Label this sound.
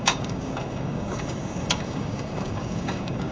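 spoon in pot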